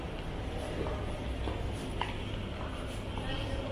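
Ambience of a large airport terminal hall: a steady low hum with scattered footsteps and clicks on the hard floor, and faint distant voices.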